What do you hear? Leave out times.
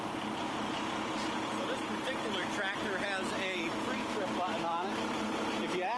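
Kenworth T680 semi-truck's diesel engine being started.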